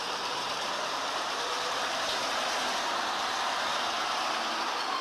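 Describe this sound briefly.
Nissan Diesel tanker truck's diesel engine running as the rig drives slowly past close by.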